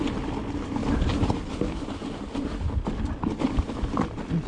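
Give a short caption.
Mountain bike rolling down a forest trail covered in dry leaves and stones: tyres crunching over the leaves, the bike rattling with short knocks over bumps, and a steady low hum underneath.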